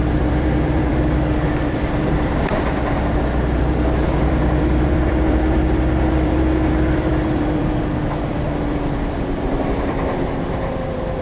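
City bus running, heard from inside the passenger cabin: a steady drone with a whine that falls slowly in the second half. There is a single sharp click about two and a half seconds in.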